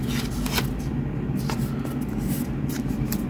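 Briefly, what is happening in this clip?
Pokémon trading cards being handled and sorted by hand: quick, irregular swishes and flicks as cards slide against one another and are laid down on piles, over a steady low hum.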